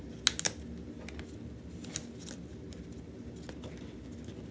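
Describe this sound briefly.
A one-dollar bill being folded and creased by fingertips: faint rustles and scrapes of stiff banknote paper with scattered short, sharp crackles, over a faint steady background hum.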